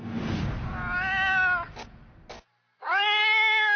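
A cat meowing twice: a first call about a second in over a rushing noise, then a louder, steadier meow near the end. Two sharp clicks fall between the calls.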